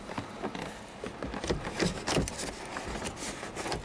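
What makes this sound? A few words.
speaker grille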